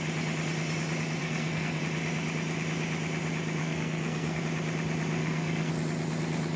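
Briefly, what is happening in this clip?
Band sawmill running steadily as its blade saws through a trembesi (rain tree) log, over the constant low drone of the machine's power unit.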